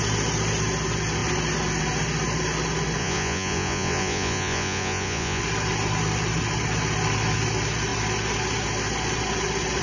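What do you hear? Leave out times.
Pressure washer running steadily: a constant low engine-like hum under an even spray hiss, with no breaks.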